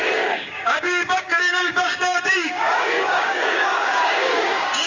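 A large crowd of men shouting and chanting together, many voices raised at once in a rhythmic chant.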